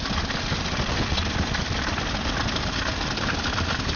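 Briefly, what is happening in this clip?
Drums and electric and bass guitars being dragged on ropes along wet asphalt, giving a steady, harsh scraping noise picked up through the guitars' line feeds and an overhead mic on the drums.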